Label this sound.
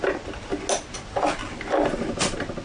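clicks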